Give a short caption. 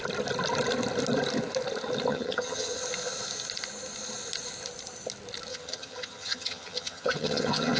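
Scuba diver breathing through a regulator underwater.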